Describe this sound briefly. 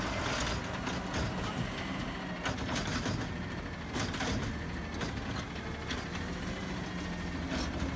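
Natural-gas Peterbilt automated side-loader garbage truck: the engine runs steadily.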